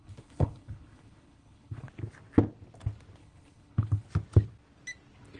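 Scattered clicks and light knocks, about six of them, from a tablet being handled and set down on a bench surface, with a short beep near the end.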